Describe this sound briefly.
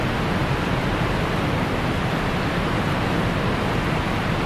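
Whitewater rapids rushing around an inflatable raft: a loud, steady rush of water noise with no breaks.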